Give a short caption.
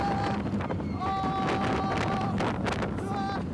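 Roller coaster ride heard from a seat on the moving train: wind rushing over the microphone and the train's rumble on the track.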